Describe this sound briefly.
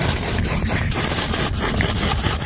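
Spine of a Mora Companion knife scraped repeatedly and fast down a ferrocerium rod, throwing sparks onto paraffin-soaked cardboard shavings to light a fire.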